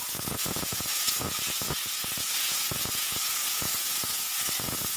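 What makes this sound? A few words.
frying paste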